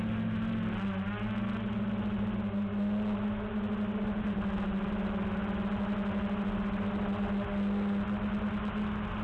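Traxxas Aton quadcopter's brushless motors and propellers humming steadily in flight, the pitch wavering slightly as the throttle shifts.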